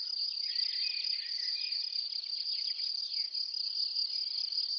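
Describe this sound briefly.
A steady, high-pitched insect trill like a chorus of crickets.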